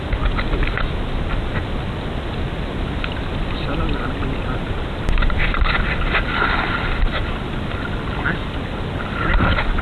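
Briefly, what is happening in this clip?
Shallow water sloshing and lapping, with a steady noise underneath and a few sharp knocks scattered through.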